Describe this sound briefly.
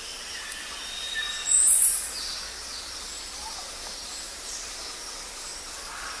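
Outdoor nature ambience: scattered bird chirps and short whistles over a steady background hiss.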